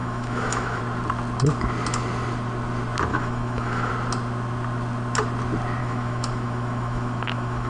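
Sharp computer mouse clicks, about eight of them spaced irregularly, as anchor points and handles are clicked and dragged in a drawing program. A steady low electrical hum runs underneath.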